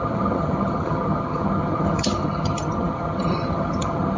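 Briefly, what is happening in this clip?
Small clicks and taps from handling craft stones, a glue tube and a stick while gluing stones onto a hair clip.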